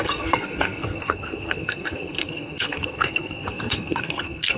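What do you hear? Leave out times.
A person chewing and eating puti fish curry with rice close to the microphone.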